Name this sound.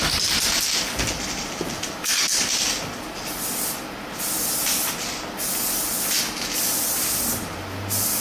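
spray paint can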